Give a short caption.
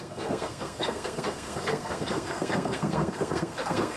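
WD Austerity 0-6-0ST saddle-tank steam locomotive working a train past.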